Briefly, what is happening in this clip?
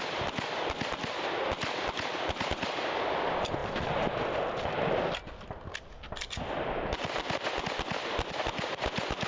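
Handgun shots fired in quick strings at steel targets, shot after shot with little pause.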